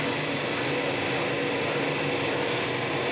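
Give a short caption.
Puffed rice (muri) making machine running steadily: a loud, constant mechanical rushing noise with a faint whine in it, while puffed rice pours from its outlet.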